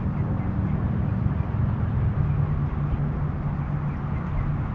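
A motor's steady low drone with a rumble beneath it, its hum growing stronger about halfway through.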